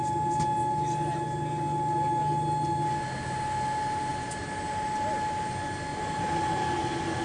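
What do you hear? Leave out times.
Boeing 787 cabin on the ground.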